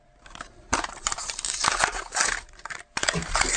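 Plastic blister and card backing of a Matchbox diecast car's packaging being torn and crumpled open, a crinkling and crackling with many small snaps that starts about a second in.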